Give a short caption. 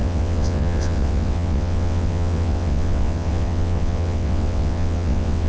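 A steady low hum over an even background hiss.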